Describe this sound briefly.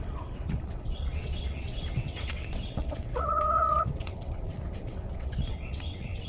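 Chickens clucking as they peck at a lard-and-seed suet treat, with small pecking clicks.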